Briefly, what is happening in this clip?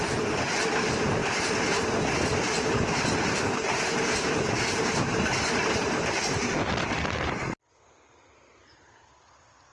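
Passenger train passing close by, its wheels clattering over the rails.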